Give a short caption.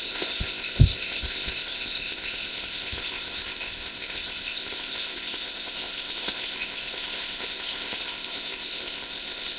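Chicken sizzling as it browns in an enameled cast iron Dutch oven: a steady frying hiss.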